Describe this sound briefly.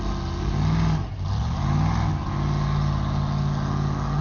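Formula Offroad unlimited-class buggy's engine revving hard, its pitch rising and falling over and over as it claws up a steep dirt hill.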